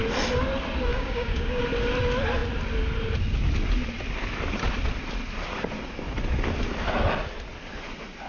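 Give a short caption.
Electric mountain bike's drive motor whining while the rider pedals, its pitch wavering up and down, over tyre rumble on a dirt trail and wind on the microphone.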